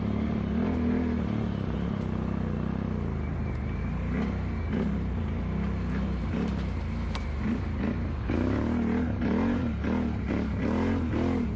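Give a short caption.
ATV engine running hard on a muddy trail, its pitch rising and falling again and again as the throttle is worked, over a steady low drone.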